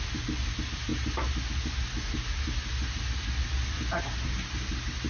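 Beef roast searing in a hot frying pan on a gas burner, a steady sizzle, with two light taps about a second and a half and three and a half seconds in.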